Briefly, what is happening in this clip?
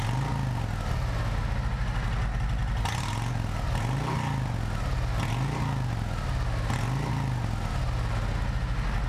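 Harley-Davidson Road Glide Special's Milwaukee-Eight 114 V-twin idling through new S&S slip-on mufflers, blipped several times so the pitch rises and falls.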